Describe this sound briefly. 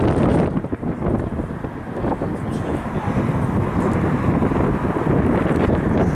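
Strong gusty wind buffeting the microphone: a rough low rumble that rises and falls.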